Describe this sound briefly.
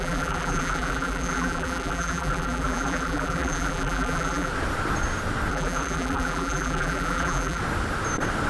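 Muffled bicycle riding noise heard through a waterproof camera housing: a steady hum and rumble.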